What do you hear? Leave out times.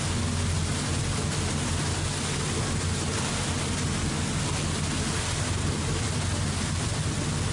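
Motorboat under way: the engine runs steadily, with wind buffeting the microphone and the rush of water from the wake.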